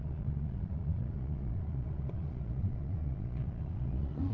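Steady low engine and road hum heard from inside a car's cabin while it is driven slowly.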